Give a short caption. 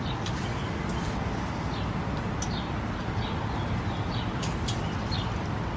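Small birds chirping over a steady outdoor hiss: many short, quick chirps, each dropping slightly in pitch, repeated throughout, with a few sharp clicks mixed in.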